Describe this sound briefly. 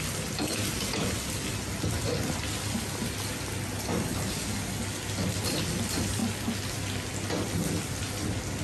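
Pork adobo sizzling in a steel wok, a steady crackling hiss, with the metal turner clinking and scraping against the pan a handful of times as the meat is stirred.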